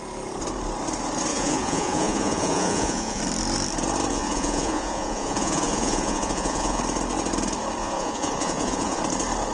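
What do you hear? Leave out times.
KTM EXC 300 two-stroke enduro motorcycle engine running under way, rising and falling with the throttle, with frequent knocks as the bike rides over a rough, rocky trail.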